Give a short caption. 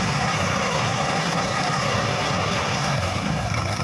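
Sonalika diesel tractor engine running steadily while its hydraulics tip a trolley of soil.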